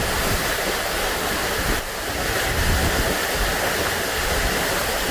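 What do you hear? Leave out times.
Hurricane-force wind with driving, horizontal rain: a loud, steady roar of wind and rain, with gusts buffeting the microphone as a low rumble throughout.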